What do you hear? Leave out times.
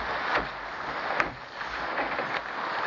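Water rushing and splashing along the hull of a Contender sailing dinghy under way through chop, with spray hitting close to the microphone: a dense rush broken by frequent splashes.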